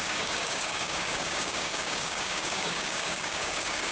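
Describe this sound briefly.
Steady rain falling on a roof: an even hiss of many fine drops pattering, with no change in strength.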